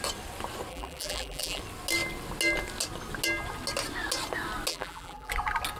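Metal spatula clinking against a metal kadai while basting hot oil over a frying mughlai paratha: about ten sharp, ringing clinks at an uneven pace.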